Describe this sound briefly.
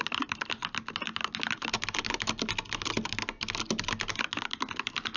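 Continuous fast touch-typing on a Keychron K2 mechanical keyboard with Gateron Red linear switches: a dense patter of keystrokes, broken by a few brief pauses.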